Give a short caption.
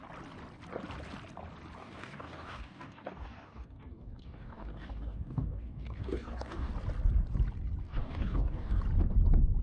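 Water splashing as a man in waders wades through shallow water, towing a kayak by its rope.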